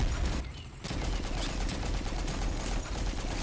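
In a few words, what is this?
machine gun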